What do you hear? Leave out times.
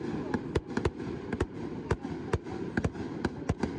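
Aerial fireworks bursting in a grand finale barrage.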